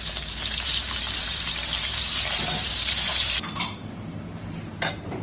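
Batter-coated, skewered garfish rolls sizzling in hot frying oil: a loud, steady hiss that cuts off abruptly about three and a half seconds in. After it comes a quieter low hum with a few faint clicks.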